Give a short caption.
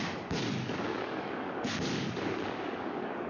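Klasek Barracuda 45 mm calibre, 36-shot F3 firework cake firing.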